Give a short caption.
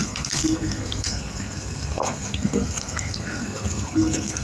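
Crunchy cardamom-flavoured biscuits being bitten and chewed: a stream of faint, crisp crunches and clicks.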